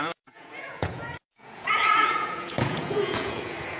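A futsal ball struck twice on the turf court, sharp smacks about half a second in and about two and a half seconds in, among the voices of players.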